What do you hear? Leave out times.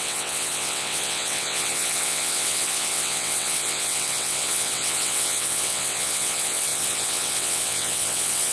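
Rain falling steadily in a thunderstorm, an even, unbroken hiss.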